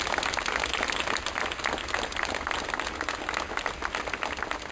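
Crowd applauding: many hands clapping in dense, irregular, steady applause.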